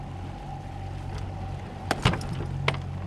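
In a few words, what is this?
fish bat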